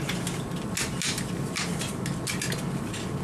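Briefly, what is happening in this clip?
Hard plastic parts of the Fans Hobby MB-08 Double Evil transforming figure clicking as its chest panels are handled and pressed shut.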